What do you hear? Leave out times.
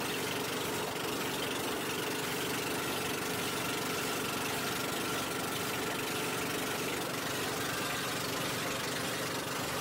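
Engine of a motorized outrigger boat (bangka) running steadily and loudly while under way, heard from on board.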